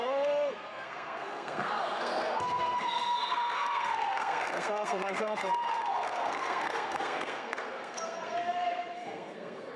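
Players and spectators shouting and cheering in a reverberant gym after a volleyball point is won, with long sustained yells in the middle. Sharp squeaks and knocks from shoes and the ball on the hardwood floor are scattered through it.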